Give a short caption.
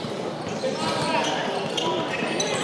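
Basketball bouncing on a hardwood court during play, with scattered sharp knocks and players' and spectators' voices calling out, echoing in a large sports hall.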